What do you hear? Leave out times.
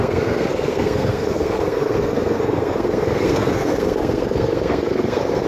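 Motorcycle engine running at a steady cruise, heard under heavy wind buffeting on the microphone.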